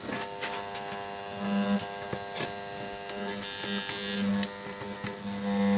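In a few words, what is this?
soldering gun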